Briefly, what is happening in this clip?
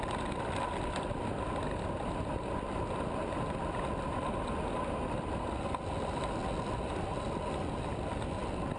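Steady, loud rush of wind and tyre noise from a carbon high racer recumbent bicycle descending at speed, about 50 km/h, with wind buffeting a GoPro's microphone.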